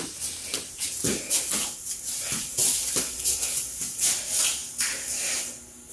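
Footsteps at a walking pace, about two a second, with light rustling and knocks from a handheld phone camera being carried.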